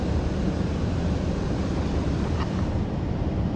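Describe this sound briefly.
Steady rushing of a mountain stream's flowing water.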